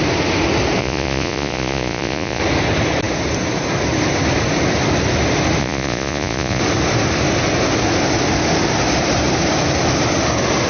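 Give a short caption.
Mountain stream rushing over rocks: a steady, even rush of water with no let-up.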